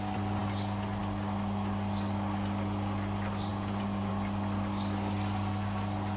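Steady electric hum of a charcoal grill's rotisserie motor. Over it come scattered light metallic clicks and short faint squeaks about every second from the turning gear-driven rods and the tongs on the grill.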